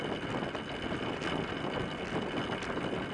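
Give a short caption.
Steady rushing wind over a fork-mounted camera on a moving track bike, mixed with the rolling of its tyres on the wooden velodrome boards, with a faint steady high whine.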